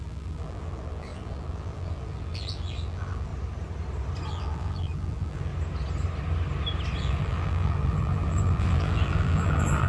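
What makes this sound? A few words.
diesel locomotive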